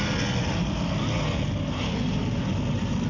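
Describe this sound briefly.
Formula 1 racing powerboats' outboard engines running flat out on the water, a steady, dense engine drone.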